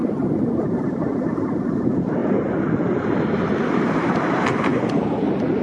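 Steady outdoor noise of road traffic on a bridge and wind on the microphone. A passing car fades away at the very start, and there are two faint clicks about four and a half seconds in.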